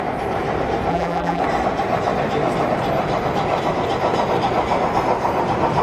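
Gauge 1 model steam locomotive and its freight wagons rolling past on the track, wheels clicking over the rail joints, growing louder from about halfway through as the train draws near. Under it runs the steady background noise of a crowded hall.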